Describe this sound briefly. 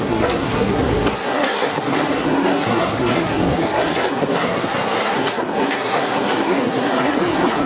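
R46 subway train pulling out of an elevated station and rolling past.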